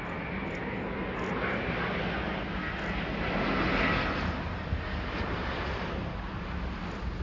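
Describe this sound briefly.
Airbus A350 airliner's Rolls-Royce Trent XWB jet engines on final approach to landing.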